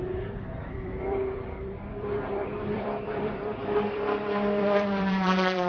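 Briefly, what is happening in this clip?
MXS-RH single-engine propeller aerobatic plane flying its routine.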